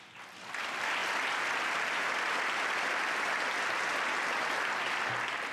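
Audience applauding. The clapping swells within the first second, holds steady, then fades out near the end.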